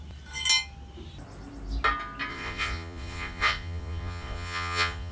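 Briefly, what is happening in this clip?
Metal bicycle headset parts clinking and scraping as the fork's steerer tube is seated in the head tube and spacers and a stem are slid onto it.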